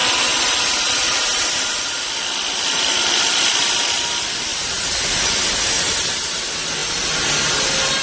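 Log band sawmill cutting teak: the band-saw blade rasps steadily through the wood over the running machine, swelling and easing slightly in loudness.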